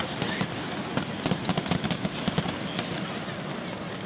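Fireworks barrage: many shells bursting at once in a dense run of bangs and crackles over a low rumble, thinning out after about three seconds.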